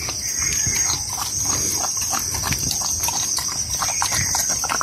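A dog eating a wet chicken, egg and rice mash off the ground: faint, irregular smacking and lapping clicks. A steady high-pitched drone runs behind it.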